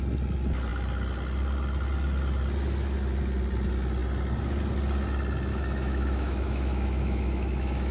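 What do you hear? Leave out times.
Long-tail boat's engine running with the boat under way, heard across a string of short cut-together clips.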